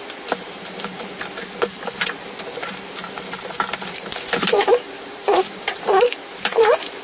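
Light clicks and taps of an electric drill's metal gearbox housing and parts being handled and pushed back together onto the motor body. About four and a half to six and a half seconds in come four short squeaky sounds with a bending pitch, roughly half a second apart.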